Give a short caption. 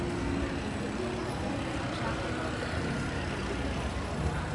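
Steady low rumble of road traffic passing, with scattered voices of people talking.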